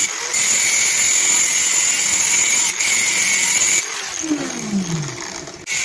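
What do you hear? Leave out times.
Angle grinder with a thin cut-off disc cutting into an old steel spring, a steady high whine over a hiss of metal being ground.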